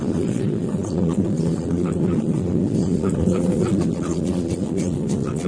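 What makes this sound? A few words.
paintbrush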